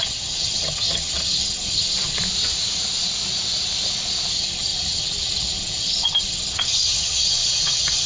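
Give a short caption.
Steady high insect chorus of forest crickets or cicadas trilling.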